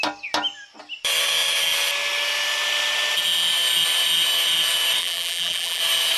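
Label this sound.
power tool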